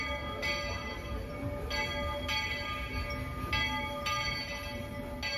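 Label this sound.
steam locomotive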